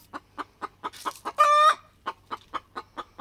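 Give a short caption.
A hen cackling.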